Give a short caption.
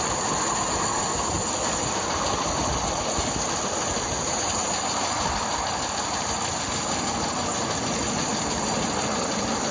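A 7¼-inch gauge Quarry Hunslet live-steam locomotive running under steam, heard from the footplate: continuous running and exhaust noise with a steady steam hiss from a slightly leaking left-hand drain cock.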